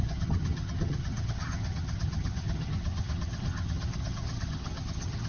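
Genie articulating boom lift's engine running steadily, a low pulsing hum. A brief high-pitched sound comes right at the start.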